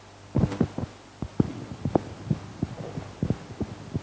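A string of irregular dull thumps and knocks, a dozen or so over about three seconds, starting about half a second in, over a steady low hum.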